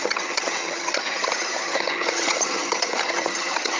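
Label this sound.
RC car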